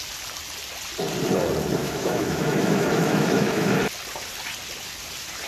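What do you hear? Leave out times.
Heavy rain pouring steadily into wide puddles on bare ground.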